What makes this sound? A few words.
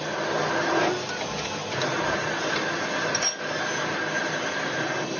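lathe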